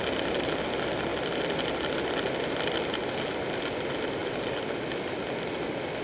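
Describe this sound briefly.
Buell 1125R motorcycle riding at steady speed.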